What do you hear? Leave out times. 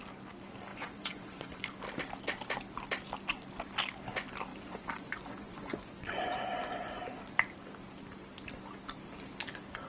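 Close-miked eating sounds: wet chewing and mouth smacks, many short clicks, as a person chews pork trotter and cold ramen noodles.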